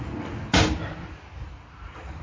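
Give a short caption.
Clicks from an AEG Lavamat front-loading washing machine's control panel as it is worked by hand.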